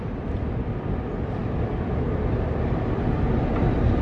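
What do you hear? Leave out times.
Victorian Railways X-class diesel-electric locomotive X31 running as it approaches and passes, hauling heritage wooden carriages whose wheels roll by over the yard tracks.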